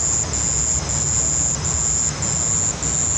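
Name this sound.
insect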